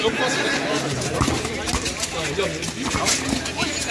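A football being kicked on an artificial-turf pitch: three sharp knocks, about one and a half seconds in, half a second later, and a little after three seconds, over voices calling in the background.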